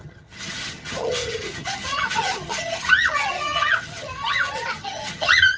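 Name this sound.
children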